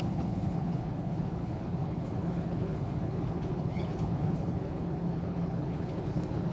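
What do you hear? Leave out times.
Steady cabin noise inside a Boeing 767-300 airliner: a constant rush of air with a low engine hum underneath, and a few faint ticks.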